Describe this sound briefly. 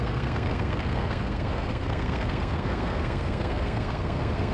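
1967 Triumph Daytona T100R's 500cc parallel-twin engine running steadily under way at road speed, with wind rushing over the microphone.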